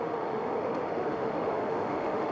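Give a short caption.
Out-of-service MTR Island Line train running through an underground station at high speed without stopping.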